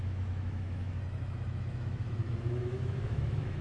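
Street traffic: a steady low engine rumble from a motor vehicle on the street, with a faint higher whine rising slightly in the second half.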